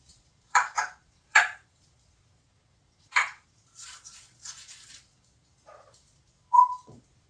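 African grey parrot calling from its cage: a few short, sharp squawks in the first half, then breathy, hissing sounds, and one short whistle about six and a half seconds in.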